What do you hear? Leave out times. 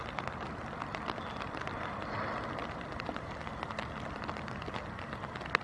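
Rain falling, a steady hiss with many sharp, irregular clicks of single drops striking close to the microphone.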